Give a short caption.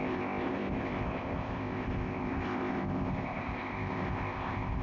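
Airbus A319's twin jet engines running at low thrust while the airliner taxis on the runway.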